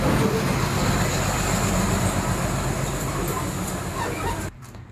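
A motor vehicle engine running with a steady low hum and noise, cutting off suddenly near the end.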